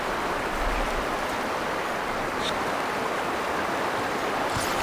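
Steady rushing of a shallow river's flowing water.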